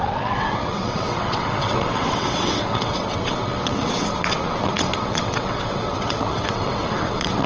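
Clear transfer masking being peeled by hand off a vinyl racing stripe, with a few sharp crackling clicks in the second half, over steady background hum.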